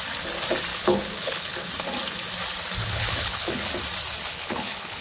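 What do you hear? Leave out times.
Ginger-chili-garlic paste frying in hot oil with browned garlic, sizzling steadily, stirred with a wooden spatula that scrapes and taps the pan now and then.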